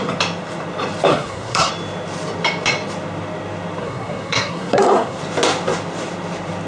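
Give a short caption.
Steel parts clanking and knocking as they are set and shifted against each other on a metal workbench.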